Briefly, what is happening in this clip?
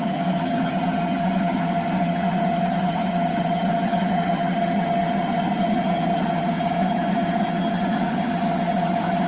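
Beko WMP511 washing machine running in its third rinse-and-spin stage, its motor giving a steady, unbroken whine at constant pitch.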